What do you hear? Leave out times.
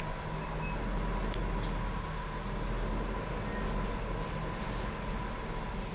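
Heuliez GX 327 city bus engine idling at a stop: a steady low hum with a thin steady whine above it.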